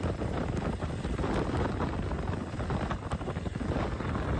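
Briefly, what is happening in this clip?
Motorcycle engine running at a steady cruising speed with wind noise on the microphone.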